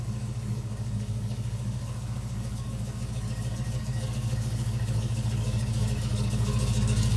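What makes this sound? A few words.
truck engine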